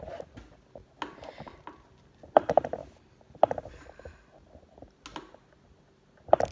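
Irregular plastic clicks and knocks from a small phone vlogging tripod being adjusted and stood up, handled close to the phone's microphone; the sharpest knocks come about a third of the way in and near the end.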